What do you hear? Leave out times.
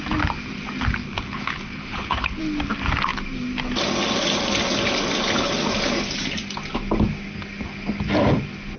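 A peeled pineapple being rubbed and swished by hand in a bowl of salted water.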